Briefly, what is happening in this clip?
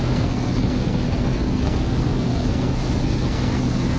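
Mastercraft Prostar 190 ski boat's inboard engine running at a steady cruising speed, a low even drone, under wind on the microphone and the hiss of the hull's spray and wake.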